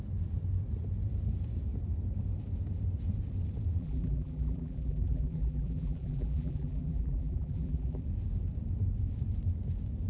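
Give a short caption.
Heavy rain beating on a moving car's windshield and body, heard from inside the cabin together with tyre and road noise.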